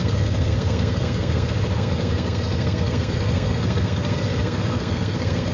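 Heavy truck engine idling, a steady low drone that neither rises nor falls.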